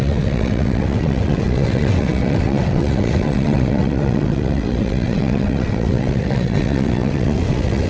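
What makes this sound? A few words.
freight train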